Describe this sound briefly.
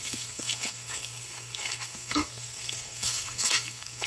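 Basset hound puppies eating wet puppy mush from a stainless steel feeding pan: quick, irregular smacking and lapping clicks.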